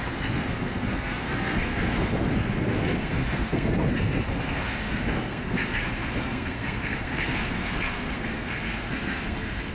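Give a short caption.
Freight train of container wagons rolling through a station: a steady running noise of wheels on rails that lasts throughout.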